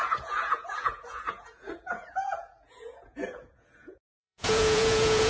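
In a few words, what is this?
laughter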